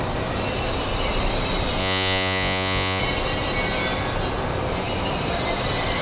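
Steady background machinery noise of a factory shop floor: an even, dense noise with faint steady tones running through it.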